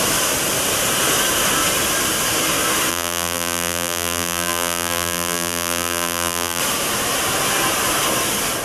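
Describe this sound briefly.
Winterhalter GS 640 commercial dishwasher running its wash cycle.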